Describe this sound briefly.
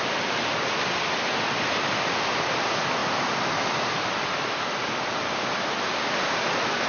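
Steady rush of breaking ocean surf in big waves.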